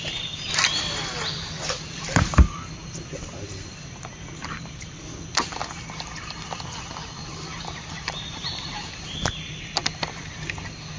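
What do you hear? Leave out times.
Scattered sharp clicks and knocks.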